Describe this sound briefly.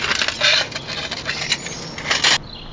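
Crunching, rustling handling noises as camping gear is pulled from a fabric pouch and handled over dry leaf litter, in a string of sharp, uneven crackles.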